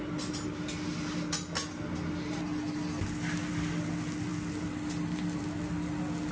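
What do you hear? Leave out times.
Steady fan-like hum of teppanyaki griddle ventilation.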